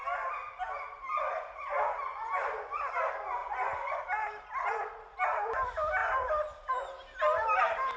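A pack of bear hounds bawling and barking together in a steady overlapping chorus, baying at a treed black bear.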